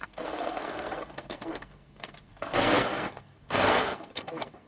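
Electric sewing machine stitching in short runs, starting and stopping three times with brief pauses between, as a seam is sewn through layered fabric.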